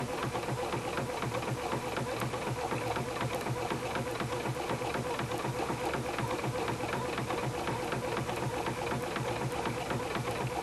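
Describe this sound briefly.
Husqvarna Viking Platinum 770 computerized sewing machine stitching a decorative stitch row: a steady whir with rapid needle strokes.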